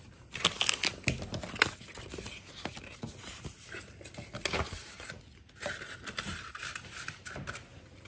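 Paper rustling and crinkling in quick, irregular crackles: lucky-money envelopes and banknotes being handled.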